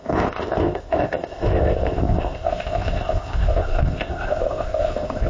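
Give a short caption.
Muffled underwater noise heard through an action camera's waterproof housing: a steady low rumble of water movement with scattered knocks and scrapes.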